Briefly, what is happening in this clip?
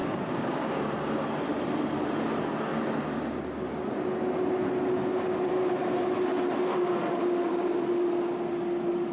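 Red electric multiple unit running along a station platform: wheels rumbling on the rails, swelling as it draws level.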